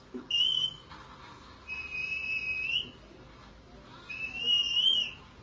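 Rose-ringed parakeet whistling three clear notes: a short one, then two longer ones about a second each, the second rising at its end and the third wavering up and down.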